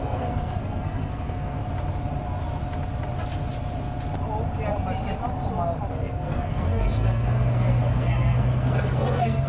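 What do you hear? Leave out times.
Volvo B9TL double-decker bus's six-cylinder diesel heard from inside the upper deck.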